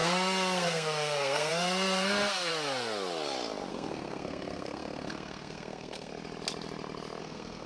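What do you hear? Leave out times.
Two-stroke chainsaw running as it saws into a dead Osage orange limb.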